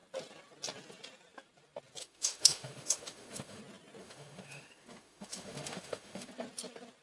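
Eating sounds: chewing of greens and octopus close to the microphone, with irregular light clicks and taps of chopsticks against the sauce bowl and tray.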